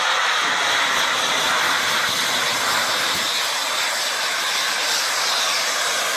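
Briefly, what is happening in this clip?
Zapata Flyboard Air's small kerosene-burning jet turbines running in flight: a loud, steady jet whoosh whose tone slowly sweeps up and down as the machine moves.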